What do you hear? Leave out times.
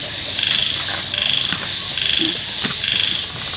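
Night chorus of calling animals.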